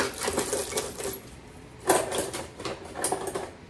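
Small items in a kitchen drawer rattling and clattering as they are rummaged through by hand. It comes in two spells of quick rattling, the first at the start and the second about two seconds in.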